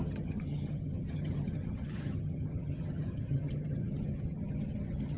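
Steady low rumble of a moving vehicle heard from inside while riding, with a faint whine that rises slowly from about halfway through.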